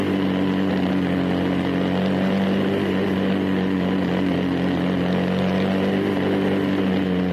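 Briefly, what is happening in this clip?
Quarter midget race car's single-cylinder Briggs & Stratton Animal engine running hard at racing speed, heard close from the car itself.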